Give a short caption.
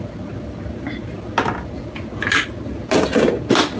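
Kitchen dishes and utensils clinking and knocking as a meal is plated: scattered sharp clinks.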